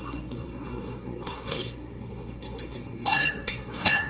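A metal spoon clinks twice against a ceramic bowl, with a short ring each time, about three and four seconds in. Faint eating and chewing sounds come before the clinks.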